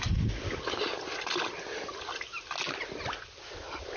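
A few irregular footsteps through a shallow river, with faint sloshing water.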